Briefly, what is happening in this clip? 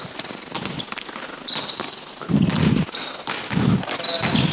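Basketball shoes squeaking again and again on a hardwood court while a basketball is dribbled.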